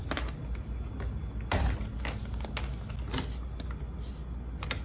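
Scattered clicks and knocks of a brass elbow fitting being handled and threaded onto a dishwasher's water inlet valve, hard metal and plastic tapping together, the sharpest knock about one and a half seconds in. A low steady hum runs underneath.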